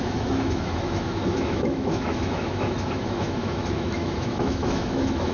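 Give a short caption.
Electric passenger train running at speed, heard from the driver's cab: a steady rumble with rail clatter.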